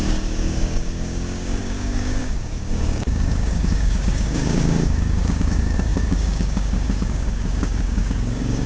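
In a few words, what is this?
motorcycle engine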